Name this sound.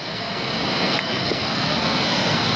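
waterfall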